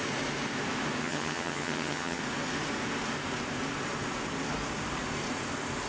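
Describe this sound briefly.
Tobu 5700 series electric train running, heard from the driver's cab: a steady rumble of wheels and motors on the track.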